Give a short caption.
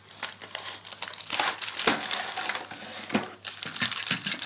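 Handling sounds of a Plarail E3 Tsubasa toy shinkansen being unboxed: cardboard box and plastic packaging rustling and crinkling, with clicks and knocks as the plastic train cars are set down on a wooden floor and coupled together.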